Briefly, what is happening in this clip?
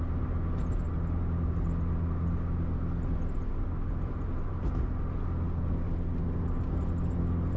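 Motor vehicle engine running at a steady cruising speed, heard from a camera mounted on the vehicle.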